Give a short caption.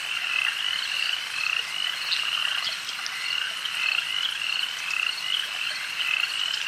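Frogs calling at night.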